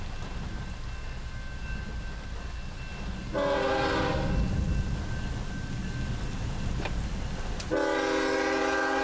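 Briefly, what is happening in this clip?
BNSF freight locomotive's multi-tone air horn sounding four blasts for the grade crossing.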